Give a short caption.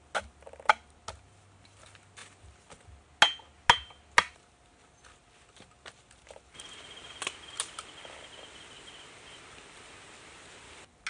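Machete blade striking bamboo and wood: a string of sharp, irregularly spaced chopping knocks.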